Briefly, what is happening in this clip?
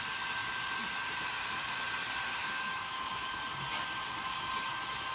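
Hair dryer running steadily: an even rush of air with a steady motor whine.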